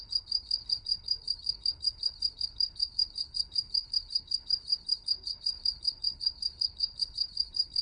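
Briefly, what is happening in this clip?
Cricket chirping.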